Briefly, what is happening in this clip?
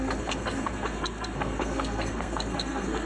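Bulldozer's diesel engine running steadily under work, with a constant rattle of small clanks and clicks.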